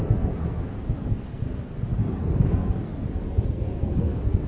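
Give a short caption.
Rolling thunder: a low, uneven rumble that slowly dies away, with a faint rain-like hiss over it.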